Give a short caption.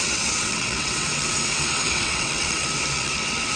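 Jet aircraft engine noise, running steadily with a constant high whine over an even hiss.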